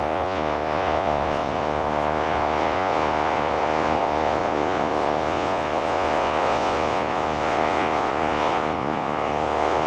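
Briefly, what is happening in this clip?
Sikorsky S-92's main and tail rotors and twin turboshaft engines running as it hovers low and moves in to set down, a steady beating rotor sound with turbine noise.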